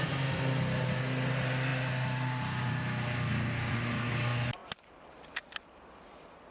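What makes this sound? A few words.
snowmobile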